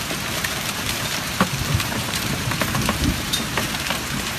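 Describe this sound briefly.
Heavy rain mixed with small hail striking a paved driveway, a steady hiss dotted with many sharp ticks of hailstones.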